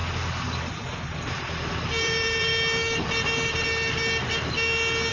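Truck engine running steadily inside the cab; about two seconds in a vehicle horn sounds three times, each blast about a second long at one steady pitch.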